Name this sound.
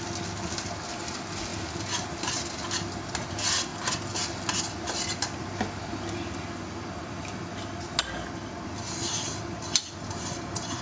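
cooking pot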